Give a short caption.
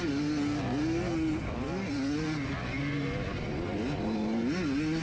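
1982 Yamaha YZ100's two-stroke single-cylinder engine racing, its revs rising and falling again and again as the rider works the throttle through corners and gear changes.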